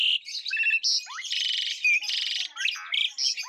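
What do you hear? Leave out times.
Asian pied starling singing vigorously: a varied, continuous run of grating chattering notes, quick clicking trills and short rising whistles.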